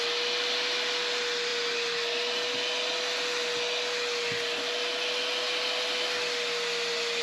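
Bissell SpotClean Pro portable carpet cleaner running at full suction: a steady rush of air with a constant mid-pitched motor whine as its hose draws water out of soaked vehicle floor carpet.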